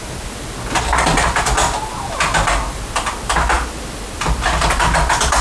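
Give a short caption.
Typing on a computer keyboard: several short runs of key clicks with pauses between them.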